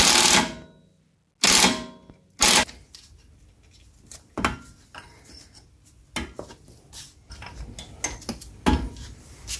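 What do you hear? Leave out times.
Hand tools clicking and clanking on metal in irregular bursts while a coilover strut's top nut is worked by hand.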